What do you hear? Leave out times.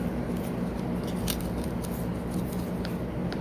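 Cardstock hang tags on a plush toy being handled and flipped open: scattered sharp paper clicks and ticks over a steady low hum.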